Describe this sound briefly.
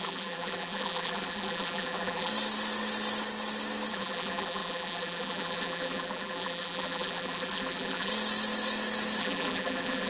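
CNC router spindle running steadily at high speed as its endmill mills a pocket in a foam block: a constant whine with a strong low hum under a hiss of cutting.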